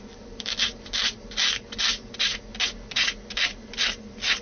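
Sanding stick rubbed back and forth on a small plastic model-kit part in quick, even strokes, about three a second, starting about half a second in.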